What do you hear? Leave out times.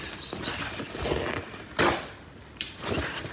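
Handling noises at a kitchen counter.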